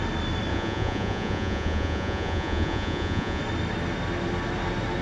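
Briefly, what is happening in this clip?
A car's driven wheels and the rolling-road dyno rollers coasting down after a run.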